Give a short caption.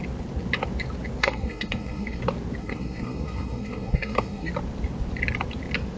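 Virginia opossum chewing food from a dish.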